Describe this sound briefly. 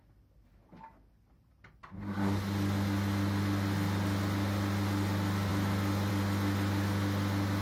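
A few small clicks and knocks.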